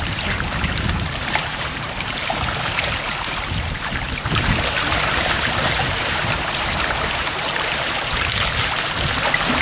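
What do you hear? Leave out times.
Black Sea water lapping and sloshing against shoreline rocks: a continuous wash of small waves that swells and eases.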